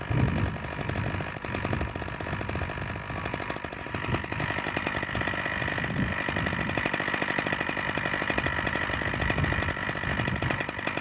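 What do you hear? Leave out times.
An engine idling steadily, with dull thumps of hand digging and scraping in the trench through the first two-thirds.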